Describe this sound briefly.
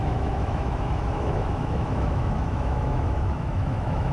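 Two-seater go-kart running at speed, its motor note rising and falling as the kart speeds up and slows through the corners, under heavy wind rumble on the kart-mounted microphone.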